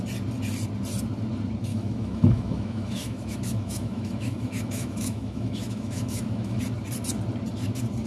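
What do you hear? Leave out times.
Vegetable peeler scraping down carrots in many quick strokes over a steady low hum.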